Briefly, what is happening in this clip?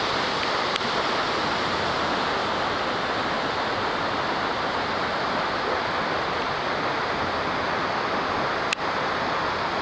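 Steady roar of rushing water from a waterfall and river cascades, unchanging throughout.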